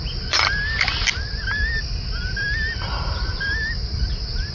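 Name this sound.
bird chirps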